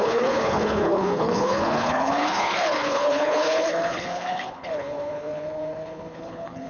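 Lamborghini Aventador LP700-4 V12 and Huracán V10 engines at full throttle off the drag-strip start line, climbing in pitch through the gears with a sharp drop at each upshift, then fading as the cars pull away.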